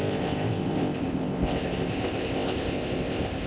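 Ford Mustang GTS rally car's engine running hard, heard from inside the cabin.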